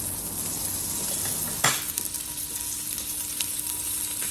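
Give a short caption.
Slices of beef sizzling on a hot plate over a small tabletop burner, a steady crackling hiss with occasional sharp pops.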